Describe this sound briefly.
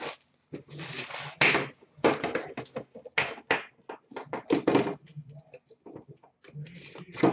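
Hands handling trading card packs and a card tin: an irregular run of crinkles, taps and light knocks, some in quick clusters.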